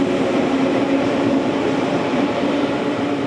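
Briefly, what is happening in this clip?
A JR West 115 series electric train, two units coupled, pulling away from the platform: its motors hum in a low drone that creeps slowly up in pitch as it gathers speed, over wheel rumble and clacking on the rails.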